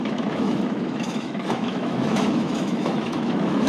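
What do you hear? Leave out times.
Old hand-cranked, belt-driven coal forge blower being turned, its gears and fan giving a steady whirring clatter with scattered ticks as it pushes air into the firepot. The blower is working.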